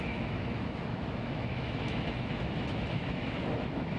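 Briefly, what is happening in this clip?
Shinkansen bullet train running at speed, heard inside the passenger cabin: a steady rumble with a constant high hum over it.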